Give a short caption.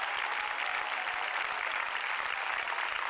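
Theatre audience applauding.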